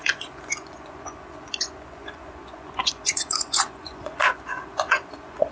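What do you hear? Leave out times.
Close-miked chewing of barbecue-glazed pork belly: irregular short wet clicks and smacks of the mouth, with a faint steady hum underneath.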